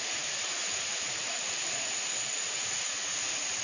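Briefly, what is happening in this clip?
Cold spark fountain machines hissing steadily.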